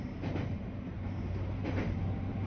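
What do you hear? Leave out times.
JR Kyushu 813 series electric train under way, heard from inside the front car.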